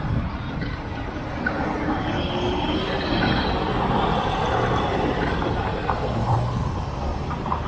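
Busy city road traffic heard from a bicycle: a motor vehicle passes close, its noise swelling in the middle and then easing off.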